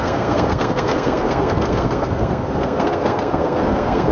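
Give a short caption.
Steady running rumble of a 15-inch-gauge miniature railway train, heard from alongside a moving carriage: wheels rolling on the rails with faint clicks over the rail joints.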